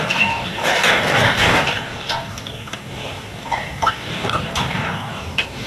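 Goats moving about in a pen: a few scuffs and rustles on the dirt in the first two seconds, with scattered short high chirps and tinkles.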